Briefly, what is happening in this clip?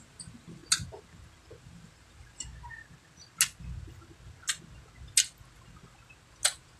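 Close-miked eating sounds: soft chewing of rice and fish with about seven sharp mouth clicks and smacks spread through.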